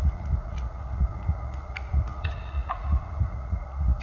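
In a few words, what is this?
heartbeat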